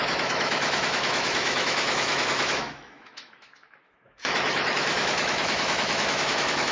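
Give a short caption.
M240 7.62 mm belt-fed machine gun firing inside a small room.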